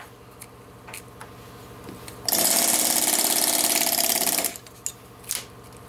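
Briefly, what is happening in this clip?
Pneumatic air hammer chiselling out hardened fibrous material. It comes in short bursts of rapid hammering.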